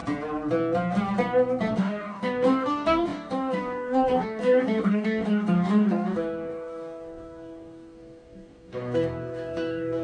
neoscenes: ethernet orchestra performance ambiance
Marrickville New South Wales, Australia